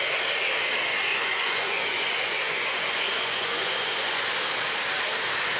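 O-gauge model freight train running past on three-rail track: a steady rattling rumble of wheels and motor on the rails.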